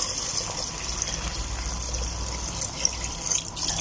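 Water being poured into a pot of uncooked rice and corn kernels, a steady splashing trickle as the rice is filled with water for cooking.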